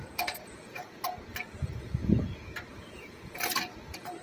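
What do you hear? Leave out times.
Scattered light metallic clinks that ring briefly, mixed with a few dull knocks and thumps.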